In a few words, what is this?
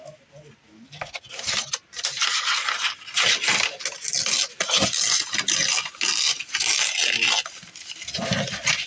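paper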